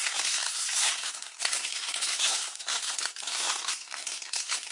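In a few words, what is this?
plastic wrapper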